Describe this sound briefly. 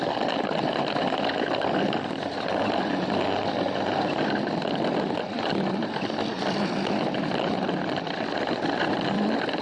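Battery-powered Plarail toy train (Thomas) running along plastic track, its small motor and gearbox whirring steadily while the wheels rattle over the track with scattered clicks.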